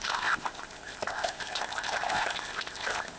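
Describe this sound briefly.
Hands splashing and swishing in shallow muddy water, washing a banded water snake and pieces of meat. The splashing comes in irregular bouts.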